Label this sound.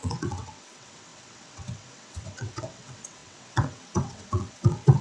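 keyboard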